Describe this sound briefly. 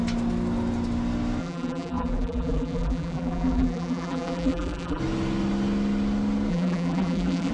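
Jaguar XJS V12 race engine heard from inside the cockpit at racing speed, its pitch climbing as it accelerates and dropping as the driver lifts, several times over, with road and wind noise underneath.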